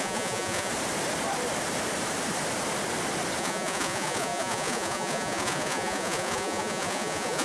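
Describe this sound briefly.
Steady, loud rush of the Bhagirathi, a fast, silty glacial mountain river, pouring over boulders.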